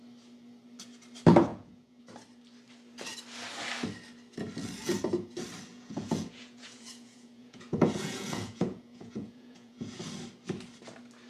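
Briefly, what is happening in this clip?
Wooden frame assembly jigs handled and stacked on a workbench: hollow knocks of wood on wood.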